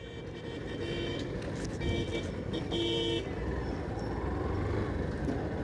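Motorcycle running along a town road, its engine and wind noise growing louder as it picks up speed. A vehicle horn sounds three short toots between about a half and three and a half seconds in.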